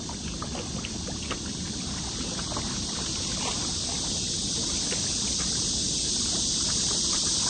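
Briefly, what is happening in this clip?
Riverside ambience.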